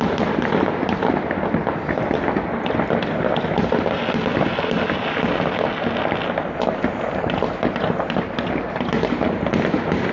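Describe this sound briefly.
Many fireworks and firecrackers going off at once across a town: a dense, unbroken crackle of overlapping bangs and pops with no pause.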